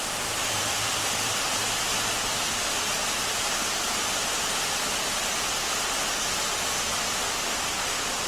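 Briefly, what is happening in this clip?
Heavy rain falling steadily, a loud, even hiss.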